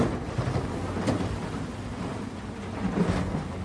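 A wheel loader tips a bucket of loose dark material into a steel dump-truck bed, with the rushing, rumbling pour of the load over the steady hum of diesel engines. The pour surges louder right at the start, again about a second in, and again near the end.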